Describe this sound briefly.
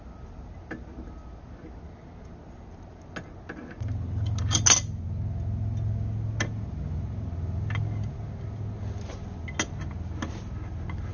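Adjustable wrench clicking against the spindle nut of a trailer wheel hub as the nut is tightened after a bearing repack: a scatter of small metallic clicks.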